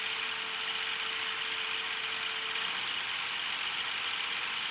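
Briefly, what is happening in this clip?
Diesel tractor engine running steadily while it strains to pull a chained, heavily loaded sugarcane trolley.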